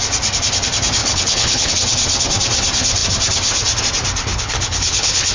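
Fingers rubbing graphite powder into drawing paper in rapid, even back-and-forth strokes of several a second, skin scrubbing across the paper surface to shade in a tone.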